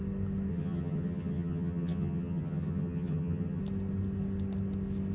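Steady low machine hum, even throughout, with a few faint light clicks.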